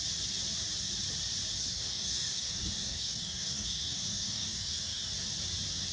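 A steady, unbroken high-pitched drone of insects, with a low rumble underneath.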